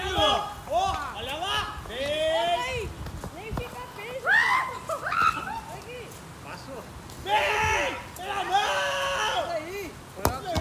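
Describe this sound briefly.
Several players shouting and calling to each other in short bursts.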